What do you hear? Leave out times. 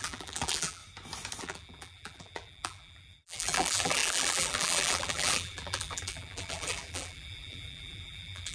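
Bubble wrap and a paper bag crinkling and rustling as hands unpack a cardboard box, in dense crackly bursts.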